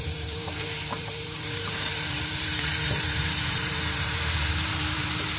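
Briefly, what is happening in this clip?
Fresh spinach and dill leaves dropped into hot oil with fried onion, potato and spices in a kadhai, sizzling, with light clicks of a steel spoon scraping them off a steel plate.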